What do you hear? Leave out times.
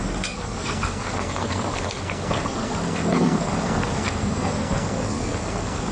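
Curry duck bubbling and sizzling in a large aluminium pot over a gas burner, a steady crackle of small pops, stirred with a metal spoon.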